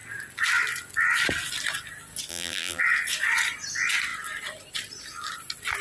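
Crows cawing, a faint string of short repeated caws.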